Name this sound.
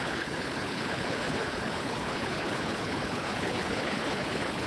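river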